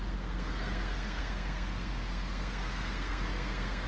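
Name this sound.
escalator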